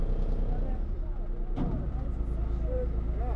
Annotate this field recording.
On the small ferry boat that transports passengers from Düffelward through a small Rhine arm to the Rhine island with the village Schenkenschanz. The sound of the boat motor and the ferry shipman talking to his passengers. At the end the sound of the metal ramp touching the concrete landing area. soundmap d - social ambiences and topographic field recordings